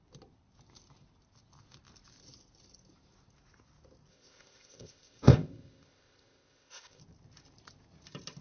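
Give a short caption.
Pliers pulling copper winding wire out of a ceiling fan motor's stator: faint scattered clicks and scrapes of wire and metal.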